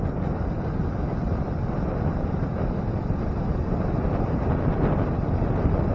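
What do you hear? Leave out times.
Motorcycle engine running as the bike rides off.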